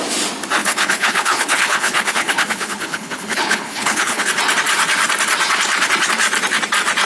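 Ballpoint pen scratching on carpet in quick back-and-forth hatching strokes, several a second, with a short pause about halfway through.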